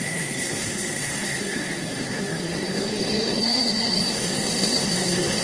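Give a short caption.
Ilyushin Il-76 transport's four turbofan engines running on the ground, a steady jet whine and rush.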